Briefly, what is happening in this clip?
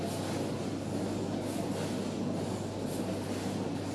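Brussels sprout packing line running steadily: conveyor belts and bagging machinery with a constant low hum.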